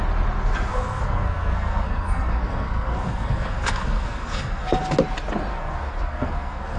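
Steady low rumble of a car, with a few clicks and a short electric whirr about four and a half seconds in, then a faint steady hum near the end.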